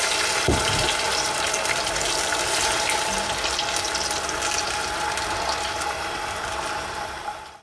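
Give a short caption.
Water poured into a pot of hot oil, whole spices and basmati rice, hissing and sizzling.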